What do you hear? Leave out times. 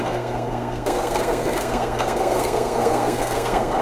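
Benchtop drill press running steadily, its bit boring holes into a pine board through the cutouts of a metal faceplate. The motor hum stays constant while the cutting noise over it rises and falls from hole to hole.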